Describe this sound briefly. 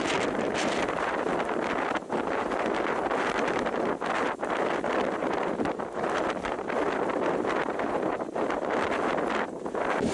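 Gusty storm wind buffeting the microphone over the sound of heavy surf breaking below the cliffs.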